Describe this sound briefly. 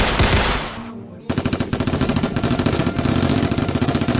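Rapid automatic gunfire in long, dense bursts with a few short pauses.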